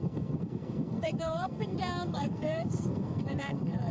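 Wind buffeting the microphone over the steady rumble of a moving open vehicle. A woman's high voice breaks in with several short bursts from about a second in, and once more near the end.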